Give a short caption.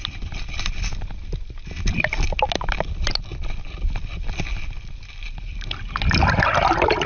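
Underwater gurgling and rumbling of water against the camera.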